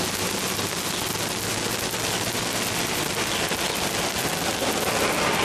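Steady hiss with a fine, faint crackle running through it: the background noise of an old 1960s film or tape soundtrack, with no speech or other event. The hiss swells a little just before it drops away near the end.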